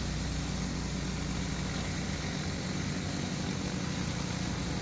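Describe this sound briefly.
Hot-water pressure washer's engine (a Honda iGX800 V-twin on a 10 gpm, 3000 psi skid unit) running steadily under load.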